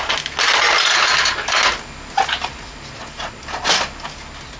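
Clattering and clicking of circuit boards and small parts being handled against a flat-screen TV's sheet-metal chassis, with a longer rattle about half a second in and a few sharp clicks after.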